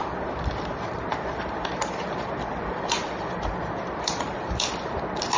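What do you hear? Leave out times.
Clear plastic shrink-wrap on a small cardboard earphone box being crinkled and torn off by hand.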